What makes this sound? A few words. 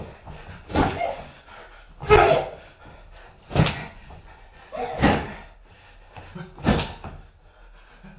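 thuds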